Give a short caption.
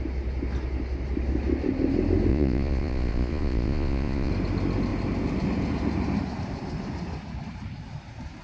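Frichs ML 12 diesel-electric railcar, with its two Frichs six-cylinder diesel engines, running with a low steady hum as it passes close by and draws away.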